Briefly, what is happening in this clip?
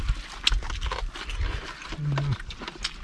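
People eating with their hands close to the microphone: chewing and lip smacking, with many small clicks and light rustling of plastic bags and food boxes, over a low rumble.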